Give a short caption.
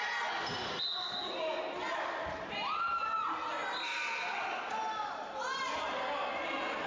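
Indoor basketball game: a basketball bounces on the hardwood gym floor, with short high squeaks and shouting voices from players and spectators, all echoing in a large hall.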